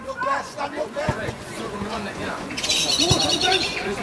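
A referee's pea whistle blown once, a warbling blast about a second long near the end, stopping play. Faint shouts from players and spectators run underneath.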